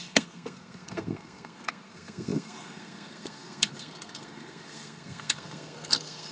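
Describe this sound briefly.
Steady road and engine noise inside a moving car, with a constant low hum. Over it come scattered knocks and rubbing from a phone being handled against clothing.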